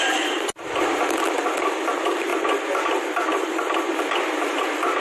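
Ratchet wrench clicking in quick, irregular runs as a nut on a vehicle's front suspension is worked.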